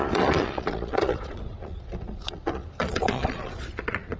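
Socket ratchet clicking in short bursts as strut bar bolts are worked loose, with scattered clinks and knocks of metal tools; the bursts come near the start and again about three seconds in.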